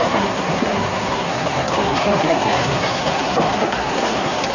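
Steady mechanical clatter of a motor-driven corn rotisserie, its geared skewer drive turning the cobs over the charcoal, with a few sharp clicks near the end.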